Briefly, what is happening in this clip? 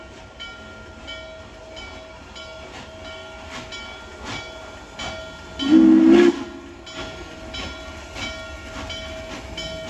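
Steam locomotive whistle of Norfolk & Western 611 sounding the grade-crossing signal: two long blasts, a short one, and a final long one. Under it the train runs steadily with regular clicking.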